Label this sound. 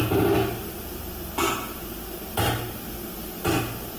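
knock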